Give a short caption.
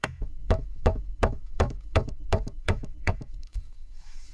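A quick run of light clicking and tapping on wood.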